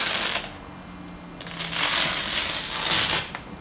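Hook-and-loop (Velcro) fastener being peeled apart slowly, a crackling rip in two pulls: a short one at the start, then a longer one beginning about one and a half seconds in.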